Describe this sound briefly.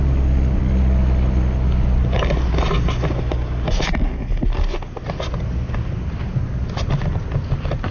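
Wind buffeting a body-worn camera's microphone as a steady low rumble.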